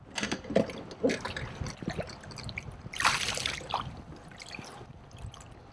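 Water splashing and dripping at the side of a kayak as a hooked redfish is landed by hand, with the loudest splash about three seconds in.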